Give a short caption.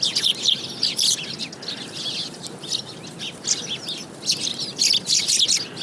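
Sparrow chirping.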